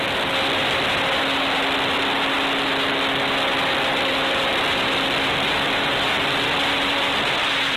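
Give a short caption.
Onboard sound of an electric RC model plane in flight: the motor and propeller drone at a nearly steady pitch under a loud rush of airflow noise.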